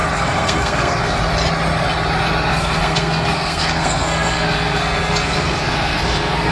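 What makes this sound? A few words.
mini tractor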